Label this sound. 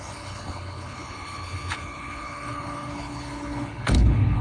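car door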